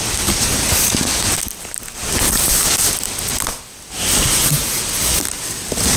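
A cardboard shipping box being handled and opened: irregular rustling, scraping and clicking of cardboard and paper, with a short pause a little past three and a half seconds in.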